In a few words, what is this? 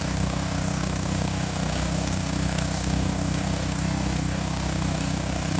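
log splitter engine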